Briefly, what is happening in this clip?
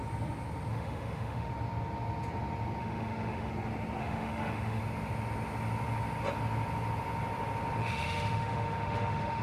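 Caterpillar excavator's diesel engine running steadily, a low hum with a thin steady whine above it.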